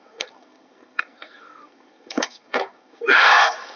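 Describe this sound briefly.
Scattered sharp clicks and snaps of dry brush and leaf litter.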